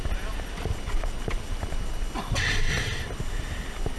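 Scattered light knocks and taps as a spear shaft and gear are handled against an inflatable boat, with a short rush of noise about two and a half seconds in.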